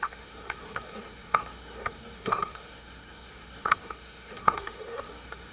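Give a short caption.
Sewer inspection camera being pulled back through the pipe on its push cable: a steady hum with scattered light clicks and ticks, some coming in quick little clusters.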